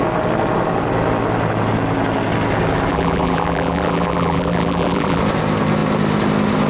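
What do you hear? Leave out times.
Helicopter flying low overhead, its rotor beating rapidly.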